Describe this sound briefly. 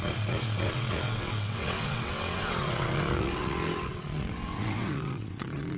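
Motorcycle engine revving up and down several times.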